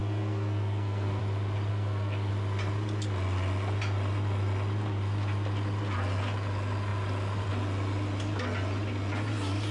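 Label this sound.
mini excavator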